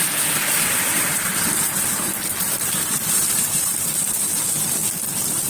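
Rice-and-spinach ghavne batter sizzling on a hot cast-iron griddle, a steady even hiss as the thin crepe sets.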